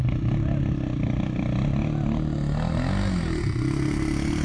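Off-road vehicle's engine revving hard under load in sand. Its pitch wavers, dips and climbs again about three seconds in, and a hiss builds in the second half.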